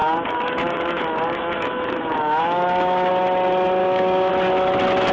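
Yamaha Jog RR two-stroke 50cc scooter engine, fitted with a Hebo Manston kit, running hard under riding load. Its pitch wavers and rises, dips briefly about two seconds in, then holds steady at high revs.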